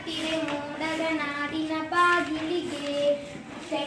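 A young girl singing solo without accompaniment, holding long notes that step from pitch to pitch.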